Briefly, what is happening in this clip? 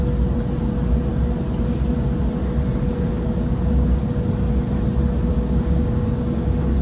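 Cabin sound of a Waratah A-set double-deck electric train under way: a steady running rumble with a constant hum held at one pitch.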